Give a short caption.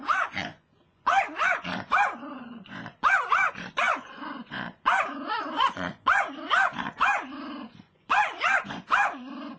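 Pet dog barking excitedly at a squirrel it has spotted, in quick runs of several barks with short breaks between the runs.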